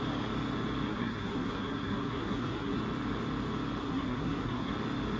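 Steady low hum under a thin hiss, unchanging throughout: background room and recording noise with no speech.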